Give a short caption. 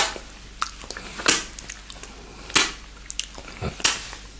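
Wet mouth pops and smacks of fingers being sucked and licked clean of milkshake.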